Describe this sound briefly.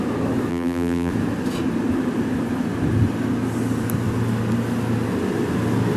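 JR West 223 series 2000-番台 electric train pulling away from the platform.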